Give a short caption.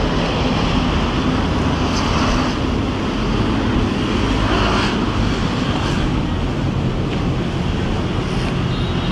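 A low engine drone over steady outdoor noise.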